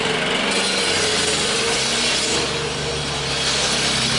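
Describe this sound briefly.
Repair-work power tool running steadily, a harsh sawing noise over a low hum, with the hiss easing briefly a few times.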